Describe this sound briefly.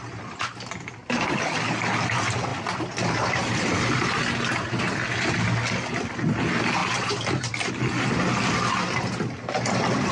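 Ice chunks and water sloshing and churning in a chest-freezer ice bath as it is stirred by hand, with a few sharp knocks of ice being struck.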